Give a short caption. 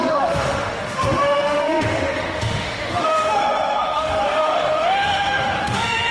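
Basketball game in play: the ball bouncing repeatedly on the gym floor amid players' indistinct voices, echoing in a large hall.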